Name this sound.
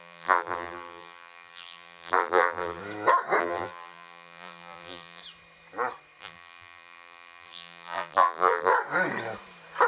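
dog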